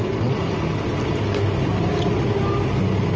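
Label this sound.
hum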